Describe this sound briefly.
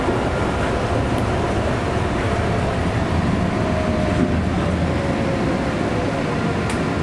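Inside a rubber-tyred automated guideway train running on its concrete guideway: steady rolling and running noise.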